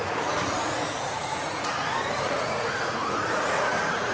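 Several electric RC off-road buggies racing, their motors whining and gliding up and down in pitch as they speed up and slow down, over a steady noise; one sharp click about two and a half seconds in.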